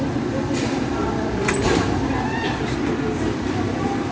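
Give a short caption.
Indistinct background voices over a steady rumble of city street noise.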